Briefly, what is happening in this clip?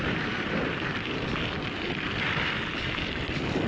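Mountain-bike tyres rolling over a dirt and gravel trail with wind rushing on the microphone.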